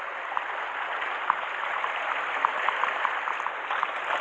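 Sea water washing and fizzing against the shore rocks: a steady hiss with scattered small ticks and drips.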